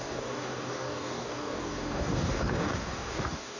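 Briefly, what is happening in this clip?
Trane central air conditioner outdoor condenser units running: a steady low hum with the rush of air from the condenser fan.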